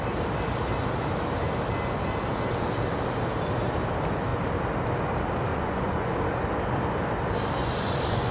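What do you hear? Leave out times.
Steady low outdoor rumble of city traffic and a distant passenger train, with no distinct events.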